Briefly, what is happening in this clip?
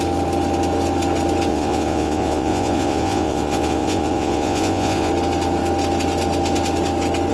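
Stick welding with a 3/32-inch 7018 rod on carbon steel.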